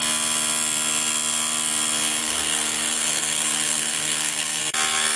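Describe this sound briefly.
Cordless Craftsman hammer drill in hammer mode, driving a ground rod into the soil through a ground-rod driver adapter. It runs steadily and loudly.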